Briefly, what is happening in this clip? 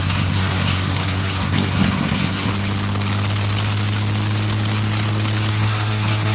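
Rolls-Royce Merlin V12 and Bristol Hercules 14-cylinder sleeve-valve radial aero engines running together, propellers turning, in a loud steady drone.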